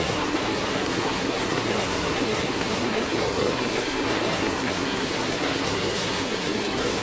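Navy rescue helicopter hovering close by under the bridge: a loud, steady rushing noise from its rotor with a low drone beneath, setting in abruptly at the start.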